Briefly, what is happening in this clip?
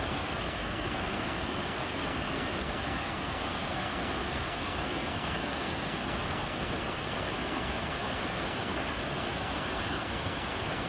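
Mountain waterfall and the torrent below it rushing over rocks: a steady, unbroken roar of falling water.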